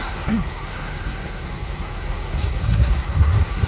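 A car engine idling, with wind gusts rumbling on the microphone in the second half.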